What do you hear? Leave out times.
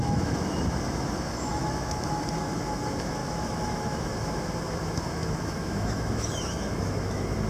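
Steady background vehicle noise outdoors: a low, even engine-like hum with no single event standing out.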